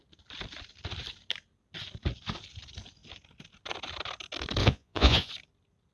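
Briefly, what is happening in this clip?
Scissors cutting paper.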